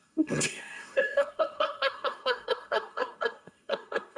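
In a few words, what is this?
laughter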